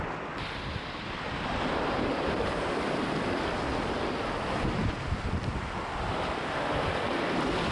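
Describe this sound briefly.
Whitewater rapids rushing and splashing against a whitewater kayak's hull as it runs down a rocky river, heard close up and steady.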